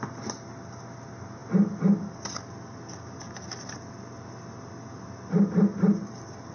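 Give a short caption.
Stepper motors on a Dyna 3000 CNC lathe buzzing in short incremental jog moves as the tool is inched toward the workpiece to touch off. There are three groups of quick pulses.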